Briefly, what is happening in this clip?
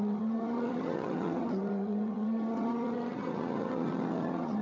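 Ferrari F430 Scuderia's 4.3-litre V8 accelerating hard on a race track, heard from inside the cabin. The revs climb and drop back through several quick upshifts, ease to a steadier note for a while.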